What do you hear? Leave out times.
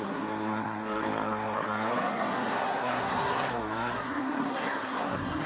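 Mini electric airboat's electric motor and propeller running under power, pushing the hull over snow.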